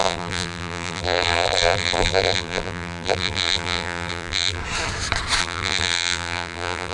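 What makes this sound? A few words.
scraping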